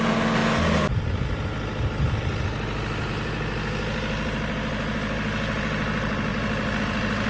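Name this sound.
tractor engine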